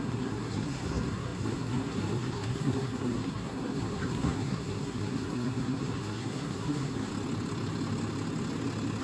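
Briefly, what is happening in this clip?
Diesel engine of a Peterbilt automated side-loader garbage truck running steadily at idle.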